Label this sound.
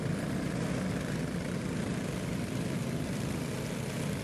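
go-kart engine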